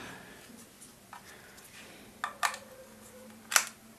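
A few faint plastic clicks and taps as a USB wireless receiver dongle is handled and pushed into a USB hub's full-size USB-A port. The sharpest click comes near the end.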